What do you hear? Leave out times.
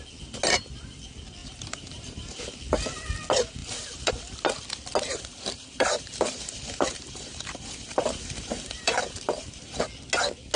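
A metal ladle stirs and scrapes in a kadhai of onions and tomatoes frying in oil over a wood fire, making irregular clinks and scrapes over a low sizzle.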